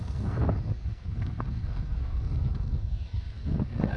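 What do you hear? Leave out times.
Strong wind buffeting the microphone: a loud, steady low rumble, with choppy water lapping against the boat.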